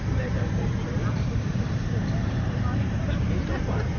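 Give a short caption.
Steady low rumble of airliner cabin noise inside a Boeing 747's upper deck, engines and air flow holding an even level, with faint voices of other passengers in the background.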